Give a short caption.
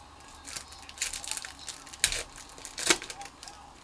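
Trading-card pack wrappers being torn open and crinkled, in several short, faint bursts of tearing and rustling.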